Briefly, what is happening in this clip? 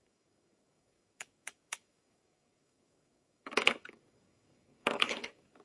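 Lip balm packaging being handled and opened by hand: three quick small clicks.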